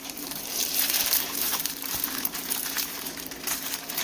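Clear plastic wrapping around a rolled diamond painting canvas crinkling on and off as it is handled, over a faint steady hum.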